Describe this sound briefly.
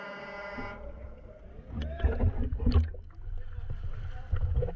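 Underwater sound of a pool during play: bubbles and churning water heard through a submerged camera.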